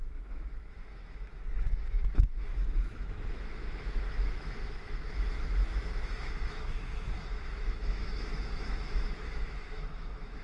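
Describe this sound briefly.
Snowboard sliding and scraping over packed snow, a steady hiss, with wind buffeting the microphone throughout.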